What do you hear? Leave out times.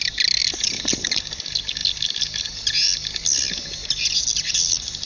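Swiftlet call recording: a dense, continuous stream of rapid high-pitched twittering chirps and trills. This is a lure call, played to draw swiftlets into a nesting house.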